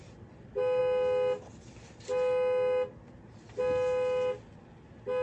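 Car's cabin warning chime beeping repeatedly: a steady mid-pitched beep about three-quarters of a second long, sounding five times at even intervals of about a second and a half.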